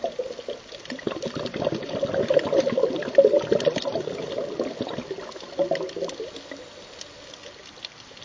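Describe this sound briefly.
Scuba diver's exhaled bubbles from the regulator, heard underwater.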